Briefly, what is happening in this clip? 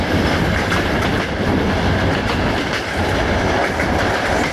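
Passenger train coaches rolling along the track at speed: a steady rumble with the clickety-clack of the wheels over rail joints, heard from an open coach window.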